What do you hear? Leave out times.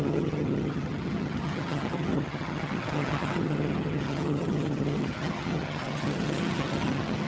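Wind buffeting the camera microphone over small waves lapping in shallow sea water, with a rumble that rises and falls in gusts.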